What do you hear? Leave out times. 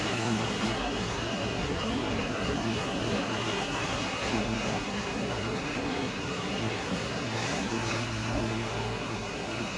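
Alstom R160A-1 subway train running through an underground station.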